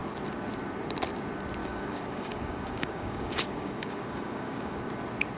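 Four short, sharp plastic clicks from a small battery connector being pushed into a circuit board and a plastic case being handled, over a steady low hiss.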